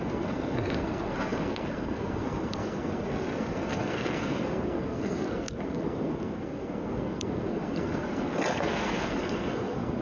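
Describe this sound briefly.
Steady rush of fast river current running over rapids.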